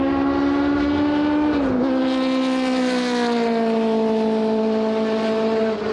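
A car's engine running at high revs on a race track, a loud sustained note that drops in pitch about one and a half seconds in and then sinks slowly.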